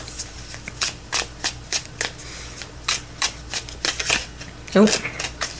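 A deck of cards being shuffled by hand: a quiet, irregular run of short card clicks and flicks, several a second.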